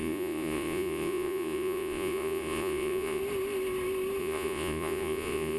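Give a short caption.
Off-road race car driving fast on a dirt course, heard from the car itself: engine running hard under a dense rumble of tyres, suspension and wind.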